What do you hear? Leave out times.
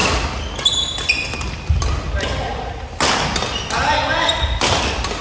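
Badminton rackets hitting shuttlecocks in a run of sharp smacks, several louder ones ringing on in a large gym hall, mixed with short sneaker squeaks on the wooden court floor.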